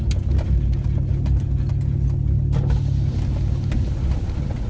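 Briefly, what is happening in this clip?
Chevrolet Silverado pickup truck driving slowly over a rough dirt trail: a steady low engine and tyre drone with frequent clicks, knocks and rattles as the truck is jolted over bumps. It rides on old shocks and rear leaf springs, so it rides harshly.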